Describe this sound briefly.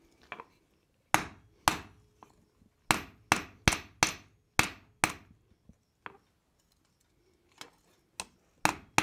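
Hand hammer striking an iron bar on the anvil.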